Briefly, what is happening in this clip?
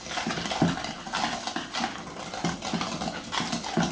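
A fork beating eggs and sugar in a stainless steel bowl: quick, regular strokes, each one a tap and scrape of metal on metal.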